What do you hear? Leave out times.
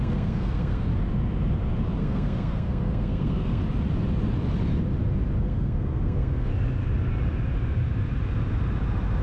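Steady road and traffic noise heard from a vehicle moving through city streets, with a continuous low engine drone.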